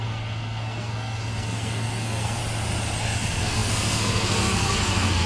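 Diesel engine of a Mercedes-Benz OH 1526 coach bus running with a steady low drone. The bus grows louder as it comes up and passes close by, and a rushing hiss of tyres and air builds as it goes past.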